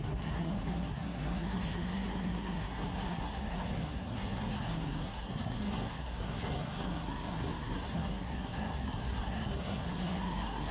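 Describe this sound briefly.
Off-road dune buggy's engine running hard as it is driven, its pitch rising and falling with the throttle.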